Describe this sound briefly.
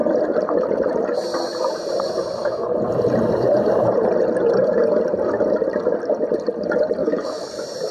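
Scuba diver breathing through a regulator underwater: a short hiss on each inhale.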